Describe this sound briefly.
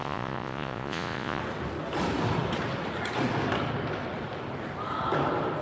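Ice hockey rink sound: a steady murmur of the arena, broken by scattered sharp knocks and thuds from hockey sticks and pucks on the ice and boards.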